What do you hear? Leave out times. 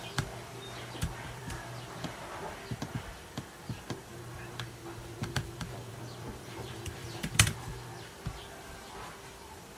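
Typing on a laptop keyboard.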